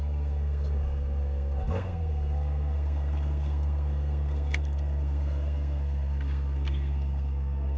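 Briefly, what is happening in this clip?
2018 Corvette Grand Sport's 6.2-litre LT1 V8 idling steadily, an engine the owner judges to sound good.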